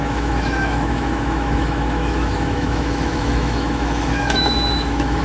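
Induction cooktop running under a steel pot, a steady electrical hum with a few constant tones and a low rumble, with faint clicks of a utensil against the pot.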